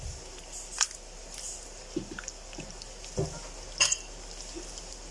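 Hands kneading and squeezing sticky white glue slime activated with liquid starch: scattered wet squelches and soft thuds, with a couple of sharp clicks.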